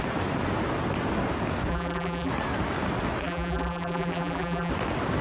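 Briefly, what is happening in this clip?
Aerial fireworks going off in scattered, irregular sharp pops and crackles over the steady rushing roar of Niagara Falls.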